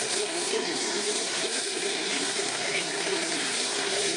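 Mud-bogging pickup's engine running hard at steady high revs while the truck sits bogged in the mud pit. The pitch sags slightly midway and recovers near the end, over a rushing noise.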